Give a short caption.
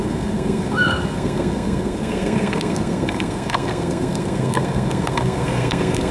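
Steady rain falling on grass and leaves.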